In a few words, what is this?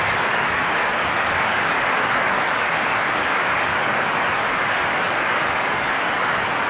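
rain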